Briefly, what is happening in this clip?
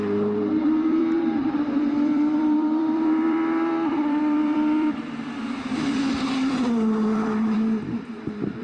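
Renault Laguna BTCC touring car's naturally aspirated 2-litre four-cylinder racing engine at high revs, climbing at full throttle. The engine note holds high and steps up and down in pitch with each gear change, and several cars are heard in turn.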